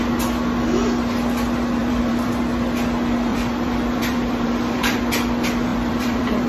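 Steady mechanical hum with one constant low tone, with a few faint short scratchy sounds every so often.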